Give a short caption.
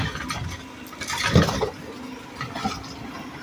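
Automated side-loader garbage truck working its hydraulic arm: a steady engine and hydraulic drone with a faint high whine, broken by clatter and knocks as plastic carts are grabbed, dumped and set back down.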